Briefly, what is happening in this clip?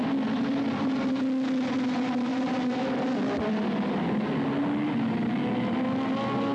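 Car engine running at a steady pitch.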